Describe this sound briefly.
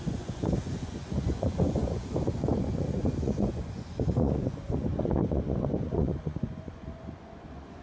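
Sydney Trains K set double-deck electric train pulling out past the platform.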